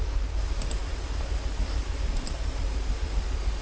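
Two computer mouse double-clicks, about a second and a half apart, over a steady low electrical hum.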